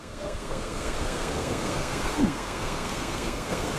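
Ocean surf: waves breaking and washing through the shallows, a steady loud rushing noise.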